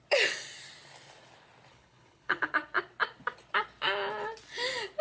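A woman laughing: a loud exclamation falling in pitch shortly after the start, then a run of about seven short, sharp laughs from about two and a half seconds in.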